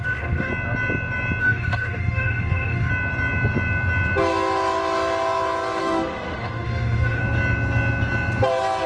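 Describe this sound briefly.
Freight locomotive air horn sounding about five long blasts, the last the loudest. After it, the steady rumble of the train rolling past, with wheels clattering on the rails.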